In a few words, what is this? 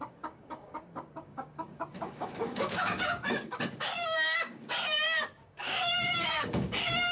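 chicken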